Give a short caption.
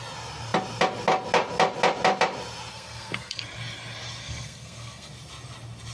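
Oxy-fuel gas welding torch hissing steadily as it welds a car's chassis rail.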